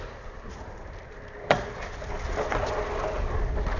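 Skis running over snow with a steady low rumble, and two sharp knocks a little over two seconds apart as the skis strike park features.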